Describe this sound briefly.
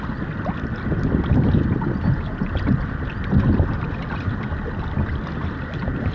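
Wind rumbling on the microphone in gusts over a steady hiss, with small splashes and water lapping against a kayak hull.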